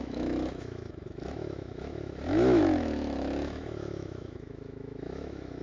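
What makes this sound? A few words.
motorcycle engine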